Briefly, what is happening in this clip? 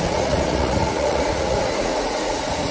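Merseyrail electric train running on the track, a steady noise with a constant hum.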